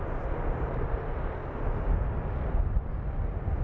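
Jet engines of a twin-engine widebody airliner on the runway: a loud, steady rumble and roar with a hiss on top.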